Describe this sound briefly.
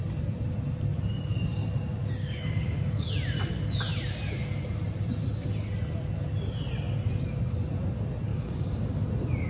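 Outdoor ambience: birds calling with many short, high chirps that sweep down in pitch, scattered irregularly, over a steady low rumble of background noise.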